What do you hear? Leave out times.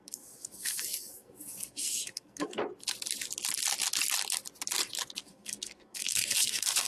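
Foil wrappers of Panini Certified hockey card packs being cut open with scissors and handled, crinkling and tearing in a string of short, irregular bursts.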